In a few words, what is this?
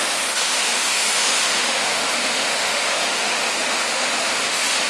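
waterfall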